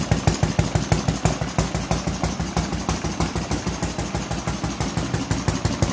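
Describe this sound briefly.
Miniature four-stroke model stationary engine with battery-and-coil spark ignition: a few scattered pops.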